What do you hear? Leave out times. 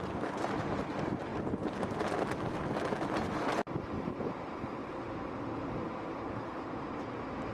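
Wind buffeting the camcorder's microphone, a dense rushing noise.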